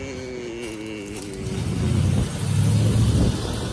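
A car passing on the street: a low rumble that builds about one and a half seconds in and drops away shortly before the end.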